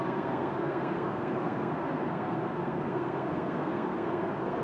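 Steady jet airliner cabin noise: the even rush of engines and airflow heard from inside the passenger cabin, with a low steady hum under it.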